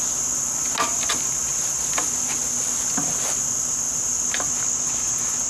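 A steady high-pitched insect chorus, crickets by the sound of it, with a few light clicks and knocks from hands working a wooden gate's metal hinge and latch hardware. The sharpest click comes about a second in.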